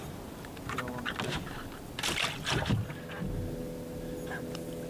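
A few knocks and clatters on a fiberglass bass boat's deck, then from about halfway through a steady electric hum from the boat's trolling motor running.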